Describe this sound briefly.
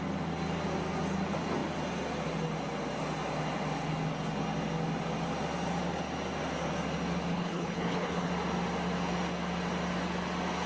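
Pushback tug's engine running under load with a steady low hum, over the constant rush and high whine of the Airbus A340-300's turbines.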